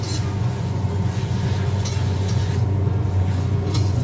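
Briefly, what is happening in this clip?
Stainless spatula stir-frying minced chicken in a wok: irregular scrapes and clacks of the spatula against the pan over a sizzle of frying. A steady low hum runs underneath.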